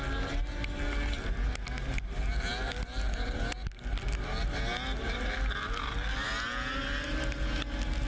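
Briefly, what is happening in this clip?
Racing snowmobile engine running hard at speed, its pitch repeatedly rising and dropping as the throttle works, with a heavy low rumble of wind on the microphone and scattered knocks from the sled bouncing over the track.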